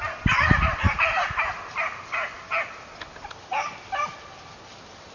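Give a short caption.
A pack of beagles baying from a distance while trailing a rabbit, in runs of short, rapid barks broken by brief pauses.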